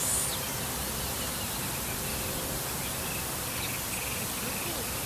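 Outdoor ambience: a steady low rumble with faint, short, high chirps repeating about three times a second a little past the middle.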